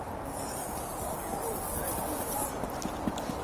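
Steady low outdoor background noise with faint distant voices and light footfalls of a player sprinting on artificial turf.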